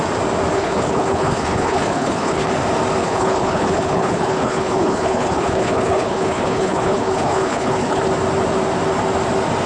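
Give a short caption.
Cabin sound of an Ikarus 256 coach at cruising speed, with the whine of its RABA rear axle running over the diesel and road noise.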